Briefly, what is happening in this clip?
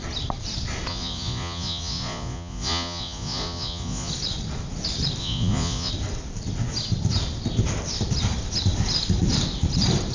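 Hoofbeats of a Gypsy Vanner gelding trotting under a rider on arena sand: dull, uneven thuds.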